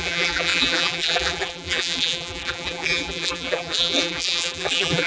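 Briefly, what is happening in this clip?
Close-miked eating of pizza with a crisp crust: faint crunching bites and chewing, with forks clicking and scraping in aluminium foil trays in scattered short ticks.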